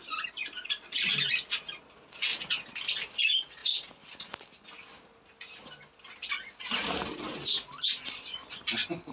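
A flock of caged show budgerigars chirping and chattering in short, high squeaks, with a flutter of wings about six and a half seconds in. A single sharp click comes about halfway through.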